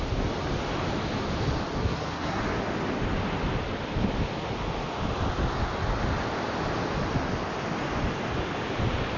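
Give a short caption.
Small lake waves breaking and washing up on a sandy beach, with wind gusting on the microphone.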